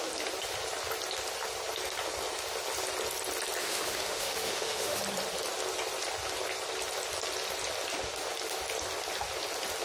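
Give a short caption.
Banana flower vadas deep-frying in hot oil: a steady, faint sizzle with scattered small pops and crackles as the fritters cook towards golden brown.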